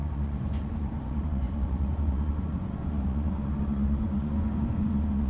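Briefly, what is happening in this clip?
Cabin sound inside a MAN A23 articulated city bus on the move: the diesel engine and road noise drone steadily.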